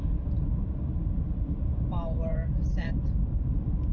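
Steady low road and engine rumble of a moving car, heard from inside the car, with a short burst of speech about two seconds in.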